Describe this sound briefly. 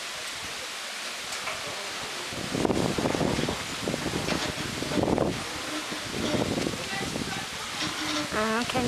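Outdoor ambience.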